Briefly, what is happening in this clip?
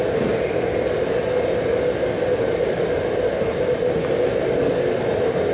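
Courtroom bench-conference masking noise: a loud, steady hiss with a hum-like tone running through it, switched on so that the private sidebar at the judge's bench cannot be overheard.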